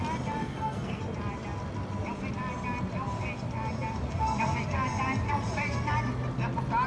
Calçadão de Londrina: Boca Aberta - Boca Aberta
Panorama sonoro: figura pública, vereador de Londrina, conhecido como “Boca Aberta” parado com sua bicicleta motorizada equipada com uma caixa de som em uma esquina do Calçadão de Londrina. O vereador conversava com pedestres. Sua caixa de som emitia críticas a políticos paranaenses, como o governador Beto Richa.
Sound panorama: Public figure, alderman of Londrina, known as "Open mouth" stopped with his motorized bicycle equipped with a sound box in a corner of the Boardwalk of Londrina. The councilman was talking to pedestrians. Its issuance box issued by a politician from Parana, such as Governor Beto Richa.